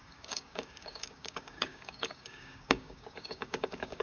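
A bunch of keys on a ring jangling and clicking against a lawn tractor's ignition switch as keys are tried in it: a run of small metallic ticks and taps, with one sharper knock about three seconds in.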